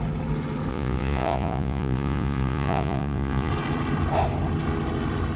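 Rhythmic forceful exhales through the nose in a yoga breathing exercise, a short burst of breath about every second and a half. Under them runs a steady low engine drone.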